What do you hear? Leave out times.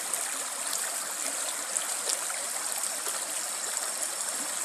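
Shallow, rocky river running steadily over a low riffle, an even rush of water.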